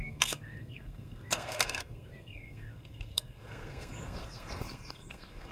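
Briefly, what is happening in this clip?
Outdoor dawn ambience with small birds chirping.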